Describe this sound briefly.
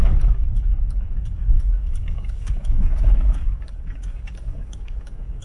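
Toyota 4Runner's in-cabin driving rumble, with scattered light ticks.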